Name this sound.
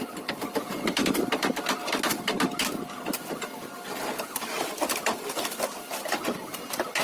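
branches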